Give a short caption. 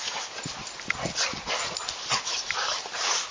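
A boxer and a labradoodle play-fighting, rearing up and grappling: a dense, irregular run of short dog noises and scuffles throughout.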